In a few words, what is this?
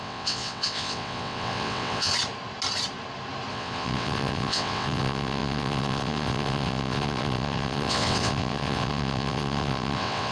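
spatula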